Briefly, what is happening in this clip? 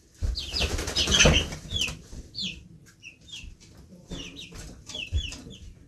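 Young chickens peeping over and over with short, high, falling cheeps.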